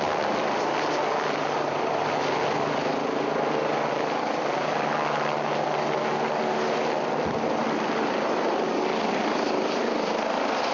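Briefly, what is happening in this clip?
Twin-turbine Eurocopter EC145 rescue helicopter, its rotors and turbines running loud and steady as it flies low overhead, hovers and sets down on the ground with the rotor still turning.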